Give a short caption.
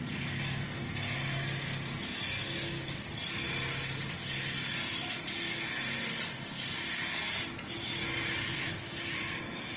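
Wood lathe running with a steady hum while a turning tool scrapes against the spinning wood in uneven passes.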